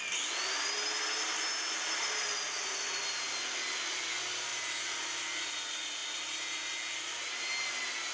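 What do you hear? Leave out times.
Angle grinder with a cut-off wheel cutting through the copper windings of a motor stator: a loud, steady high whine over grinding noise.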